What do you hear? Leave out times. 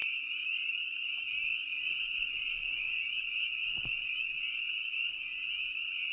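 Loud, dense chorus of many frogs calling at once: a high-pitched mass of overlapping trills.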